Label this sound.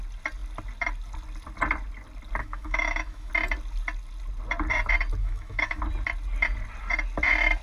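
water splashing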